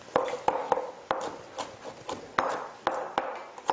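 Kitchen knife chopping vegetables on a wooden cutting board: a run of sharp, uneven knocks, about three a second.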